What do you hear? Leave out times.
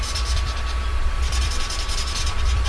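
Coloured pencil shading on drawing paper: quick scratchy back-and-forth strokes in stretches.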